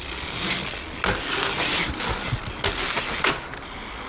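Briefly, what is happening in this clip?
Dirt jump bike being ridden on asphalt: steady rolling noise with three sharp knocks from the bike.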